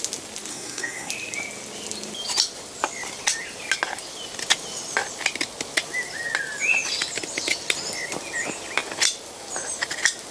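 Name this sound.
knife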